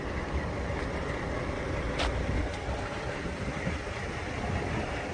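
Semi truck's diesel engine idling, a steady low rumble, with one sharp click about two seconds in.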